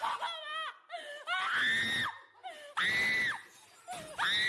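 A person screaming in distress: wavering cries at first, then three long, high-pitched held screams with short pauses between.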